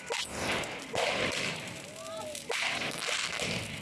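Fireworks going off overhead: three sharp cracks, about a third of a second in, just past one second and near three seconds, with hissing and crackling between them.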